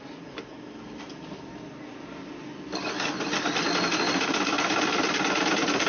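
Sewing machine stitching in one fast run, starting about three seconds in and stopping near the end, its needle making rapid, even ticks. Before the run there is only low handling noise and a single click.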